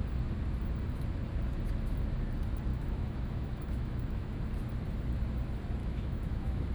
臺灣大學綜合體育館, Da’an Dist., Taipei City - Outside the stadium
Outside the stadium, There are activities performed within the stadium, The cries of the masses
Taipei City, Taiwan